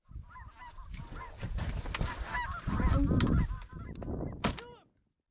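Geese honking, many short calls overlapping, over a low rumble. Near the end, two sharp shotgun shots come about a second apart, and the honking stops after the first.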